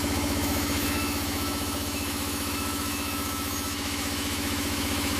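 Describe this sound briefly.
Band sawmill running steadily, its drive humming without a break, while the band saw blade rips teak boards.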